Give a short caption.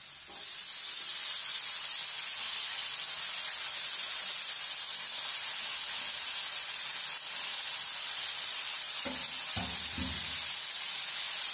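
Water spinach (kangkung) sizzling in a pot of hot oil with sautéed shallots, garlic and chilli.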